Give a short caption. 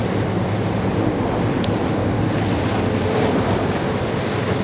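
Red Funnel car ferry Red Falcon's engines running with a steady low rumble and its propeller wash churning the water as it passes, with wind buffeting the microphone.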